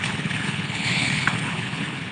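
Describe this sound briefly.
Small commuter motorcycle engine running at low speed as it labours through deep mud.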